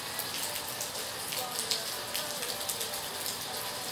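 Steady rain falling, with irregular ticks of individual drops landing close by.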